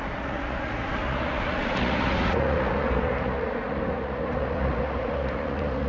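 Steady rain falling on a wet road, with a low engine hum beneath it that grows stronger about halfway through.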